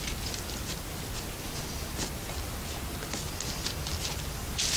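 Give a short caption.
A dough scraper and spoon scraping and rubbing over floured baking paper as proofed bread dough is folded and shaped. The scrapes are short and come in scattered groups.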